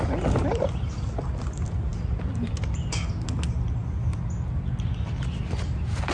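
Wind rumbling on the microphone, a steady low roar, with a few light clicks a little past the middle.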